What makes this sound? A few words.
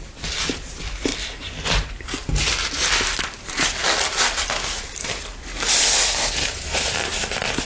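paper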